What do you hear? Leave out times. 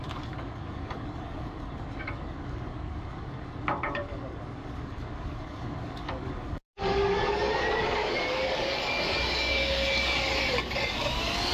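Heavy electric drill boring through a steel truck chassis rail. The motor's whine sags in pitch as the bit loads up in the steel and climbs again as it eases off, several times over. Before it there is a steady low hum with a few sharp clicks.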